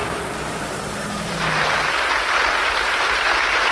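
Traffic noise of buses running on a street. About halfway through, the sound changes to a steadier, hissier noise.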